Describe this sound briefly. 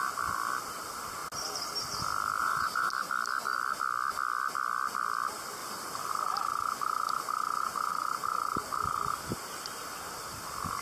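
Rhythmic animal calling.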